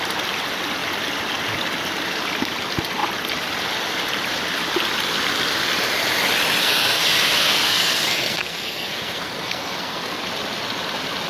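Steady rush of running water in a shallow irrigation ditch, with water pouring in from a pipe outflow, and a few faint clicks. The hiss grows louder for a couple of seconds past the middle, then drops sharply about eight and a half seconds in.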